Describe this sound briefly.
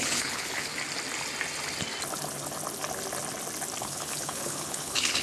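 Egg and potato curry boiling in an open pot: a steady bubbling with many small pops.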